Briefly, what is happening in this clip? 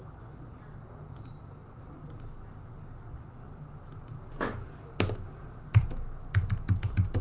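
Typing on a computer keyboard: irregular runs of keystroke clicks that come in short bursts.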